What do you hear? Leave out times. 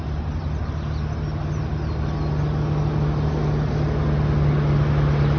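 Airbus A319 airliner on final approach, its engines' low hum growing steadily louder as it comes in over the runway threshold.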